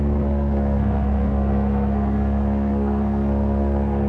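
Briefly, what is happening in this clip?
Airboat's engine and large air propeller running, a loud steady drone whose pitch shifts slightly now and then.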